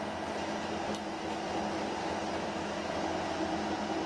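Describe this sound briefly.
Steady mechanical hum with a few fixed tones from the running rig, the driven alternator that powers the homemade HHO generator, while the micro torch burns.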